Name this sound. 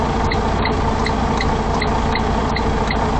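turn signal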